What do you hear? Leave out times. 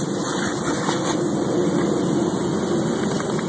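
Pop-up lawn sprinkler head spraying a steady jet of water that hisses throughout, broken by irregular splashes as a dog bites and snaps at the stream.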